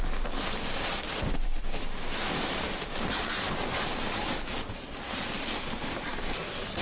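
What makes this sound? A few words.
sleeping bag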